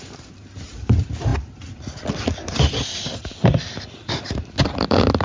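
A plastic bag crinkling and a cardboard box knocking as hands work in mushroom-kit compost, in irregular rustles with a few sharp knocks.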